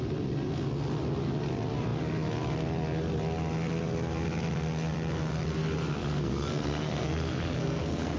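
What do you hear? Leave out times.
Engines of a pack of Honda XRM 125 underbone motorcycles, small four-stroke singles, revving under load as they race through deep mud. The revs waver up and down, with the engines overlapping into one steady drone.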